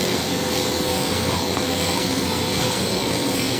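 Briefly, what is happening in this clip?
Corded electric pet clippers running steadily with a constant hum while shaving a dog's coat.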